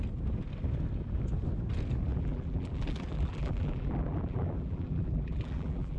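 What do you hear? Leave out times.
Wind buffeting the microphone while mountain bike tyres rumble over a dirt trail, with short, sharp rattles and knocks from the bike over bumps scattered throughout.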